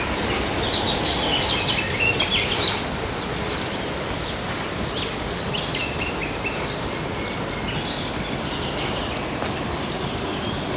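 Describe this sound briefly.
Small birds chirping and calling on and off over a steady outdoor hiss.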